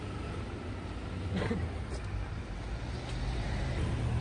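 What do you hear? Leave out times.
Street traffic.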